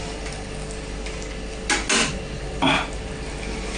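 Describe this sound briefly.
Banana being bitten and eaten without hands.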